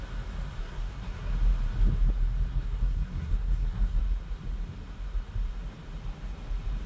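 Low rumble of road and engine noise inside the cabin of a moving car, louder for a few seconds starting about a second in.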